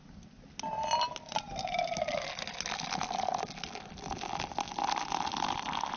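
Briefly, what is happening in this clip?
Scattered sharp clicks.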